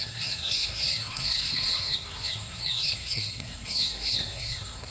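Small birds chirping, many short falling high notes in quick overlapping succession.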